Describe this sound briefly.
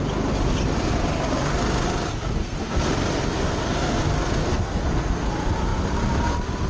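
Go-kart engine running hard through a lap, its pitch climbing and falling again and again as the throttle is lifted for corners and reopened on the short straights.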